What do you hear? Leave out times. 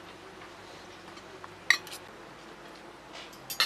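Spoons clinking against plates and bowls as people eat, in scattered light taps.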